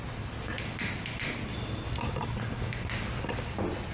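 Handling noise: a few light, irregular clicks and taps while the camera and flashlight are moved, over a faint low room hum.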